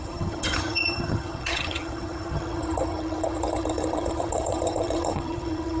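Small clicks and taps of tools and a phone logic board being handled on a microsoldering bench. A brief ping comes early on, and a fast run of light rattling clicks follows from about two and a half seconds in to about five and a half. A steady hum runs underneath.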